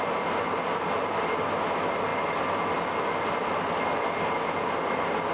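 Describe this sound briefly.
Monarch 36NN heavy-duty engine lathe running steadily at its top spindle speed of 303 RPM, its 32-inch four-jaw chuck spinning. It gives an even mechanical hum with a faint high whine from the headstock drive, and it is very quiet, a sign of the machine's good condition.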